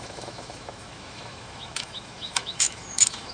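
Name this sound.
ratchet wrench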